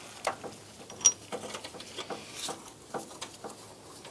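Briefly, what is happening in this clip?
Light, irregular clicks, taps and scrapes as gloved hands handle a metal radiator mounting bracket and thread its bolt in by hand.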